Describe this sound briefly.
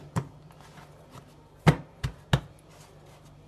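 Hands patting and pressing a block of croissant dough into a square on a floured wooden board: sharp pats and knocks of palm and fingers against the dough and board, in short irregular groups.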